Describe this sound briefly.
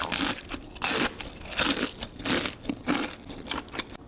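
Bites and chewing of crispy fried shrimp tempura: sharp crunches of the batter, coming in clusters with quieter chewing between.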